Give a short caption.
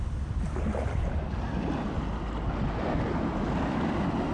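Small waves breaking and washing up a sandy beach.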